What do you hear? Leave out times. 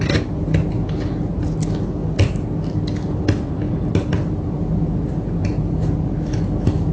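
Small scrapes, clicks and taps of a hand tool working on a smartphone's frame as old screen adhesive is cleaned off, over a steady low hum.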